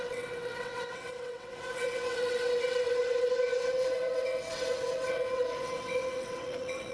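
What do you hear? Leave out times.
Amtrak passenger train pulling into a station.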